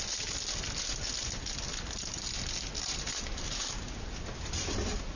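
Thin plastic bag crinkling as it is handled and opened: irregular high-pitched crackles, the sharpest about three seconds in.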